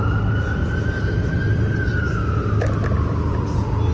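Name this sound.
siren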